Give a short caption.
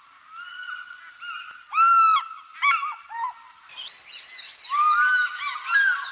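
Birds calling: about a dozen separate loud calls, each rising and falling in pitch.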